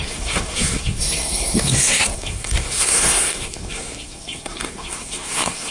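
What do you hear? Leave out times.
Handling of a cardboard box and a plastic pouch.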